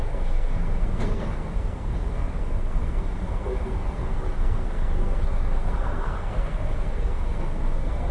Ascolto il tuo cuore, città, I listen to your heart, city. Several chapters **SCROLL DOWN FOR ALL RECORDINGS** - Round Noon bells on Sunday from terrace in the time of COVID19, Soundscape
"Round Noon bells on Sunday from terrace in the time of COVID19" Soundscape
Chapter XXXIV of Ascolto il tuo cuore, città, I listen to your heart, city.
Sunday April 5th 2020. Fixed position on an internal terrace at San Salvario district Turin, twenty six days after emergency disposition due to the epidemic of COVID19.
Start at 11:52 a.m. end at 00:22 p.m. duration of recording 29’23”.
Piemonte, Italia